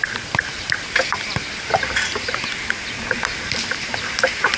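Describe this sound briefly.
Ball kicks and players' footfalls during a futsal match on artificial turf: an irregular scatter of sharp knocks.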